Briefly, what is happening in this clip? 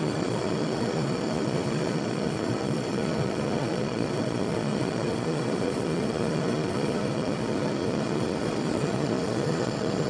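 Steady jet engine and airflow noise inside an Airbus A320 cabin in flight.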